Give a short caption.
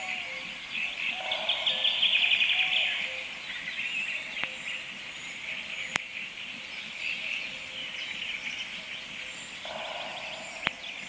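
Songbirds singing in a conifer forest: several birds overlapping.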